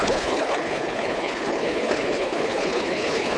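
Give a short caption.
Shallow river water rushing steadily over a rocky bottom.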